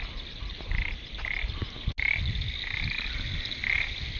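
Frogs croaking in a wetland: short calls repeated every half second to a second, over a steady high tone.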